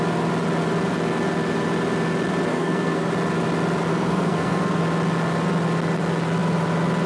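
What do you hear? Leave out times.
Schweizer 300CBi helicopter in cruise flight, heard from inside the cockpit: its four-cylinder Lycoming piston engine and rotors drone steadily at constant power. A deep hum carries faint higher whining tones above it.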